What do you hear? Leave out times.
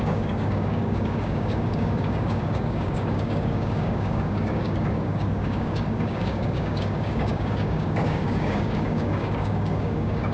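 Amphibious excavator's diesel engine running steadily.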